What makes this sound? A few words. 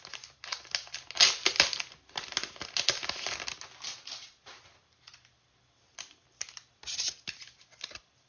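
plastic wrapper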